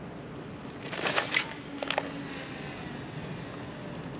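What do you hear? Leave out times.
Steady wind and sea noise.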